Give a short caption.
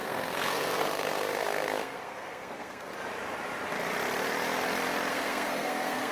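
Motorcycle engines running throughout, with several machines accelerating away one after another, each engine's pitch rising as it pulls off.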